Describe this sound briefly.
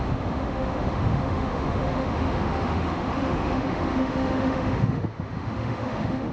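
Scania K400IB double-decker coach's rear-mounted diesel engine running with a steady hum as the bus drives slowly past.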